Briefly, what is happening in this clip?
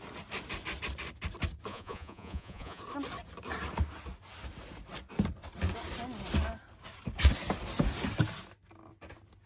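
Craft supplies and their packaging being handled: irregular scraping, rubbing and rustling with small clicks and knocks.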